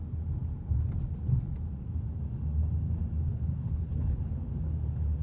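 Long Island Rail Road commuter train running, heard from inside the car: a steady low rumble, with a few faint clicks about one to two seconds in.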